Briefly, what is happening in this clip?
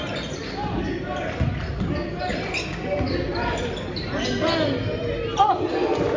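Basketball being dribbled on a hardwood gym floor, sharp bounces repeating, with players' and spectators' voices in a large echoing hall.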